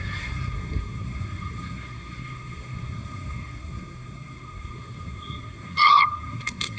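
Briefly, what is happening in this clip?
A steady low rumble with scattered sharp claps or slaps.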